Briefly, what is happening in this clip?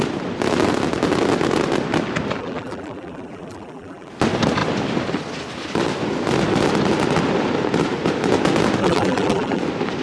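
Fratelli Pannella aerial fireworks display: a dense, continuous barrage of shell bursts and crackle.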